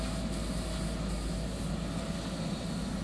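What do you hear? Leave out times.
JCB backhoe loader's diesel engine running steadily under load while the backhoe digs, with a few light knocks scattered through from the arm and bucket.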